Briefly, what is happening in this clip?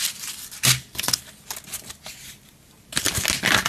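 Packaging crinkling and rustling as it is handled.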